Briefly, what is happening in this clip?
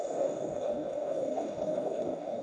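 Scuba diver breathing through a regulator underwater.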